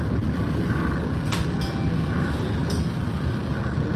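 Steady low rumble of a cruise ship's interior while the ship is under way, with a few faint clicks.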